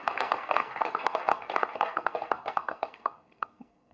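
Applause: many hand claps together that thin out and die away a little past three seconds in.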